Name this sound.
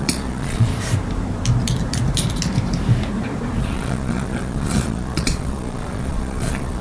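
clicks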